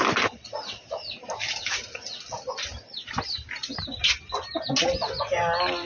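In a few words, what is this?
chicken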